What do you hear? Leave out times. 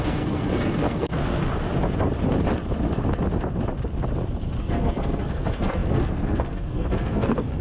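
Mahindra CJ3B jeep driving, heard from the open-top cabin: steady engine and road noise with frequent small rattles and knocks.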